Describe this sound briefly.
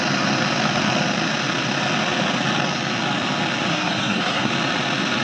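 Steady hiss of a butane canister torch's flame heating a copper pipe joint for brazing, the copper being brought up to red heat before the brazing rod is applied.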